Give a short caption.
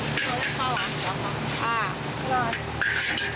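Metal spatula stirring and scraping in a wok with food sizzling, over a steady low hum.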